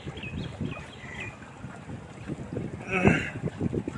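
Wind gusting on the phone's microphone, an uneven low rumble, in a pause in the group singing, with a few faint high chirps in the first second or so and a brief louder burst about three seconds in.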